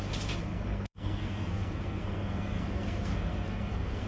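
Steady low hum of indoor background machinery, cutting out for an instant about a second in.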